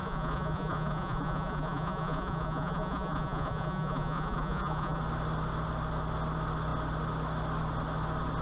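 Steady low hum with an even hiss, unchanging.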